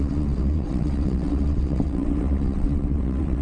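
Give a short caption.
Steady wind rush on the microphone of a 360 camera carried on a racing bicycle at race speed, mixed with road noise. It is a dense, unbroken noise, heaviest in the low end.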